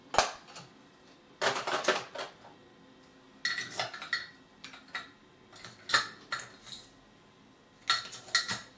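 Makeup brushes and products clinking and clattering as they are put down and picked up: an irregular series of light clicks and knocks, some with a short ring.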